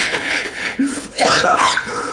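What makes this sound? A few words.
laughter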